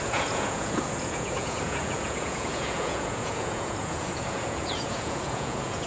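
Insects droning steadily at a high pitch, with a few faint ticks and a short falling chirp about four and a half seconds in.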